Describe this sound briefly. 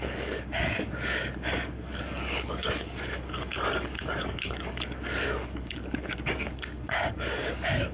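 A person eating ginger slices dressed in chili salt: wet chewing and lip smacks, with repeated hissing breaths drawn in and out through the mouth against the chili's heat.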